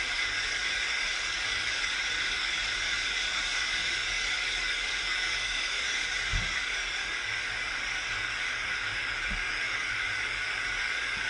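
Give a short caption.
Steady rushing hiss of water and a scallop dredge being towed over the seabed, picked up underwater by the camera.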